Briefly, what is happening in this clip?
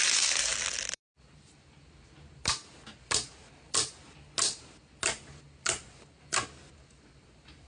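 Hands squeezing and pressing slime, making quick trains of crackling clicks and pops.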